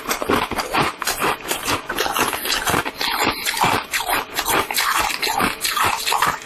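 Ice being bitten and chewed: rapid, irregular crunching and cracking, close to the microphone.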